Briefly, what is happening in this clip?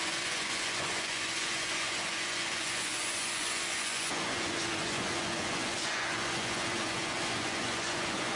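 Sawmill saw running steadily and cutting lengthwise through a squared log, taking a thin slab off one face, over a constant machine hum.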